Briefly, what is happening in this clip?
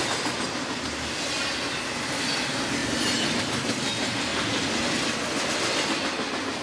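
Double-stack container train's well cars rolling past at speed.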